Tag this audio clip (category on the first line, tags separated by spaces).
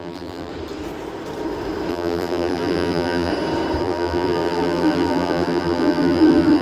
Sound effects > Vehicles
field-recording Tampere tram